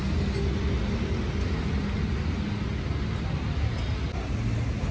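Steady low rumble of motor vehicles and traffic, with a faint even hum running through it.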